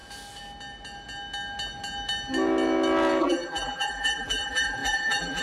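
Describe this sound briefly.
Diesel locomotive air horn sounding from a passing first-generation four-axle road switcher.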